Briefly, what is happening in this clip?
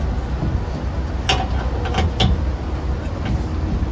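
Handling noise of yellow 12/2 Romex cable and a cable clamp being worked into a metal electrical ceiling box: irregular clicks, scrapes and knocks of metal and plastic.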